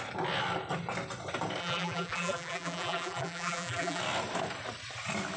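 Hand-pumped knapsack sprayer in use: irregular mechanical clicking from the pump over an even hiss of spray.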